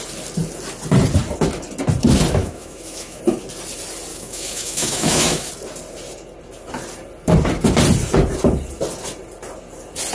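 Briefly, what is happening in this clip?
Items in plastic packaging being handled and set down in and around a cardboard box: crinkling plastic and rustling, broken by scattered knocks and thumps.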